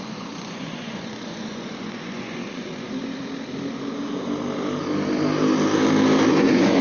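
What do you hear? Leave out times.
A field of Sr. Champ 425 kart engines racing on a dirt oval under green.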